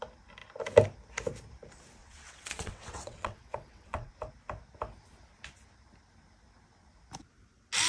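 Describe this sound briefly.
A small electric drill motor runs in two short steady bursts.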